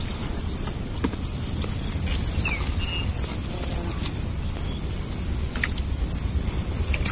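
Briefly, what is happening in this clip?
Outdoor ambience dominated by a steady, high-pitched insect chirr, with a low rumble of wind underneath.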